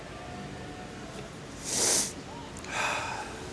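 A man who has been crying sniffles and takes a sharp breath, twice: once about halfway through and again near the end, over a steady background rumble.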